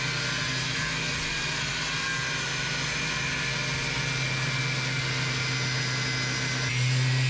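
Corded angle grinder with a cutting wheel running steadily while cutting into a fiberglass boat hull. It gets louder about six and a half seconds in.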